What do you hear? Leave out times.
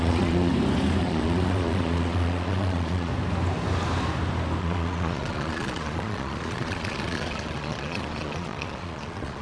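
City street traffic.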